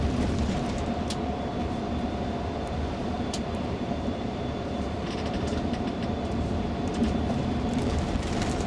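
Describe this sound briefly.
Steady rumble of a tour coach's engine and tyre noise heard from inside the cabin at cruising speed, with a faint steady whine and a few light clicks or rattles.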